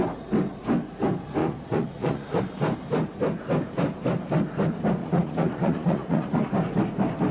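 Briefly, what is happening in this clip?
Steam tank engine working hard as a banker, pushing at the rear of a passenger train up a steep gradient.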